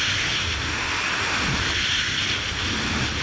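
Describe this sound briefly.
Freefall wind rushing over the camera's microphone: a loud, steady rush of air noise with a low rumble beneath it.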